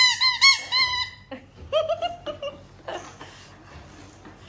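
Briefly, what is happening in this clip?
Toy sound-maker on a child's ride-on cycle squeaking.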